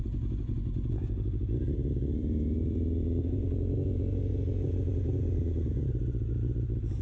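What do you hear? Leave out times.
Yamaha FZR600 inline-four sport bike engine pulling away and riding, its pitch climbing and dropping again several times as it revs up through the gears.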